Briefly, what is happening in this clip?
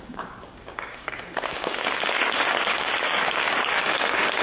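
Audience applauding in two spells.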